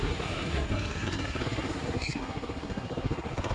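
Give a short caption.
Pit bike engine running as the bike is ridden through deep snow. Its pitch shifts up and down several times as the throttle changes.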